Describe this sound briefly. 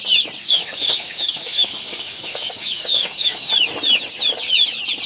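A pen full of young chicken chicks peeping nonstop, a dense high chorus of short chirps.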